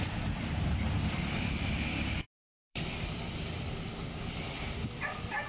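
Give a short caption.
Truck diesel engine idling steadily.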